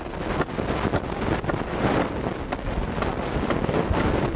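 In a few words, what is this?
adze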